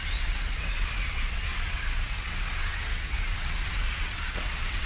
berlin, friedelstraße: backyard window - the city, the country & me: backyard window, swarm of birds
a swarm of birds in the trees of the backyard, raindrops
the city, the country & me: october 24, 2014
99 facets of rain